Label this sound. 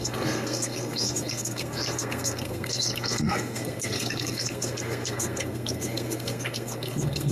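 cat licking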